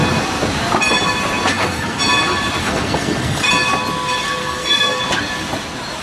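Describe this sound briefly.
Strasburg Rail Road No. 90, a 2-10-0 steam locomotive, moving slowly past with its bell ringing over and over.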